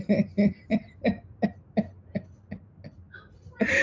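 A woman laughing: a run of short voiced "ha" pulses, about three a second, fading and slowing, then a louder breathy burst of laughter near the end.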